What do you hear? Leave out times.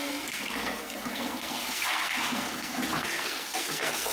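Running water pouring steadily into a plastic toy bucket in a bathtub.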